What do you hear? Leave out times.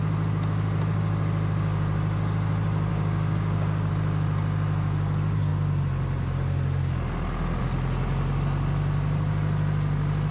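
Tractor diesel engine running steadily while driving, its note shifting a few times as the load changes.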